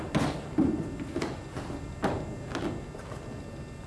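Hands, knees and shoes knocking and rubbing on a vinyl-covered gym mat as a person shifts from kneeling into a side plank: about seven soft taps and thuds, getting fainter toward the end.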